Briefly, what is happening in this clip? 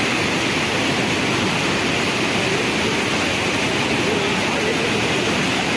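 A large river in full flood pouring over rock ledges as a waterfall and rapids: a loud, steady rush of water that does not let up.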